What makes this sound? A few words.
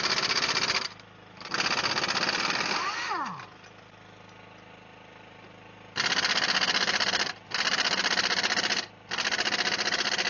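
impact wrench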